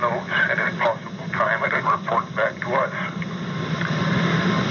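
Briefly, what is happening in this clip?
Speech only: a recorded telephone conversation between two men, their voices thin over a steady line hiss.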